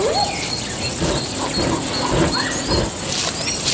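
Lion cubs feeding on a zebra carcass, with faint, scattered animal sounds. Short bird chirps come through over them.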